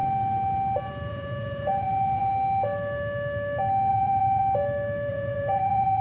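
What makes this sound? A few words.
crossing alarm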